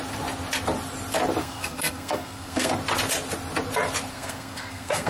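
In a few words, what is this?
sewing machine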